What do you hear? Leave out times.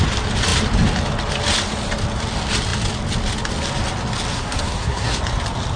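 Aluminum foil crinkling and rustling as sheets are torn off and draped over a pan, over a steady low rumble of wind and a propane outdoor burner running.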